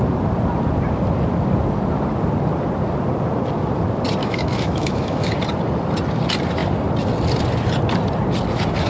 R. da Praia, Vila Nova de Gaia, Portugal - Apanha de bivalves na Foz do Douro
Apanha de bivalves na Foz do Douro Mapa Sonoro do Rio Douro Digging for bivalves in Douros estuary. Douro River Sound Map